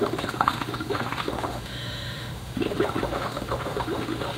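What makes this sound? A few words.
bubbling liquid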